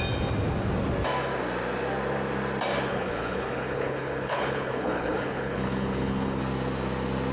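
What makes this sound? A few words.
bird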